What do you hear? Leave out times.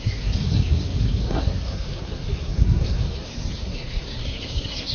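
Several songbirds singing together in a forest morning chorus: overlapping chirps and quick rattling trills.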